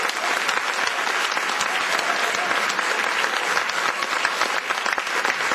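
Audience and cast applauding, a steady dense clapping that holds throughout.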